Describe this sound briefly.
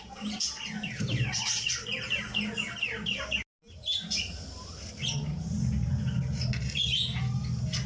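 Looped background audio of fast bird-like chirping over a low steady hum.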